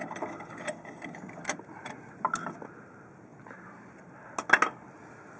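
Metal parts of a pickup's front brake caliper being handled, with scattered clicks and light knocks, and a sharp double knock about four and a half seconds in.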